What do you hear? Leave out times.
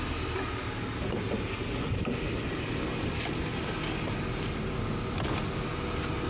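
Driver's door of a Honda CR-V being opened.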